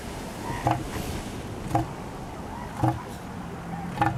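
Bull northern elephant seal giving its threat call, four short, low pulses about a second apart, the call a breeding bull uses to warn off rival males. Surf washes behind it.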